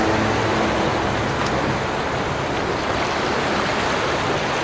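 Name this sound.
ocean waves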